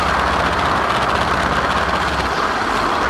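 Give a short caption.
Garden-scale model train running along its track, heard from a camera riding in one of the coaches: a steady rolling noise of wheels on rail that carries on without a break.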